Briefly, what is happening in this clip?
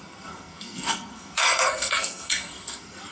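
A plastic water bottle knocking and clattering on hard surfaces.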